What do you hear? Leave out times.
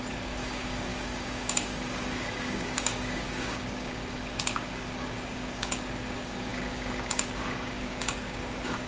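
Computer mouse buttons clicking.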